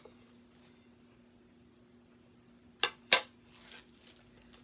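Ceramic dinner plates being handled, clinking together twice in quick succession about three seconds in, followed by a few faint light knocks.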